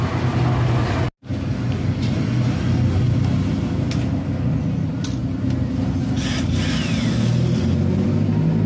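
Steady low rumbling hum, with a few light clicks and knocks as the plastic cabinet of a barrel-shaped Bluetooth speaker is handled and turned over.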